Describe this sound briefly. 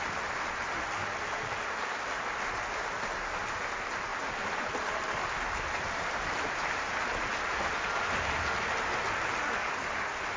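Audience applauding.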